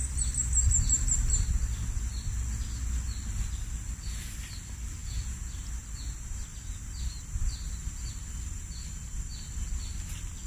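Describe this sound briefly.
Tropical garden ambience.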